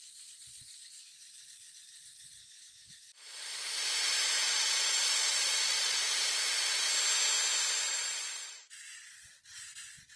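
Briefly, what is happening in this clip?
A cloth pad rubbing a forged steel chisel blade in hand polishing, a steady hissing rub.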